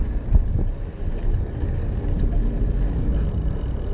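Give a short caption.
Steady low rumble of wind on the microphone and tyre noise from a bicycle being ridden.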